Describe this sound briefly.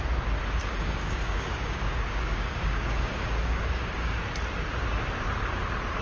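Steady low rumble of distant road traffic.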